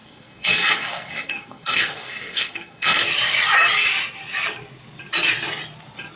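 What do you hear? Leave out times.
A metal spatula stirring ripe jujubes in hot oil in an aluminium kadai: five scraping strokes against the pan.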